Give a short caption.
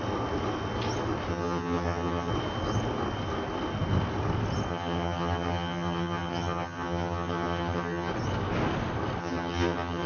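Pierce fire engine's diesel engine idling in the station bay.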